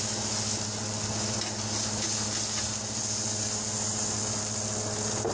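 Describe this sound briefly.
Fat sizzling in a hot cast-iron grill pan on an electric burner, a steady hiss, with the low steady hum of a kitchen fan underneath.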